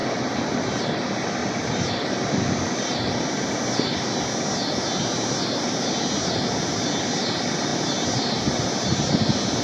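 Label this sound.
insects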